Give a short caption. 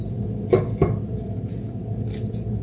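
Crusty baked bread being torn apart by hand, with small dry crackles as the pieces drop into a glass bowl.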